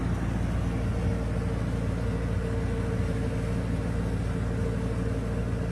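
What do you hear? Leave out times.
Yanmar YM351A tractor's diesel engine running steadily under load as it pulls a rotary tiller through wet paddy mud.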